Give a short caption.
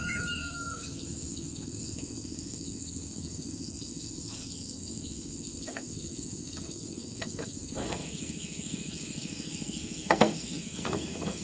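Steady high-pitched insect chorus.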